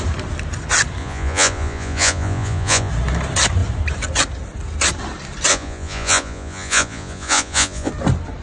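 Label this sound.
cleaver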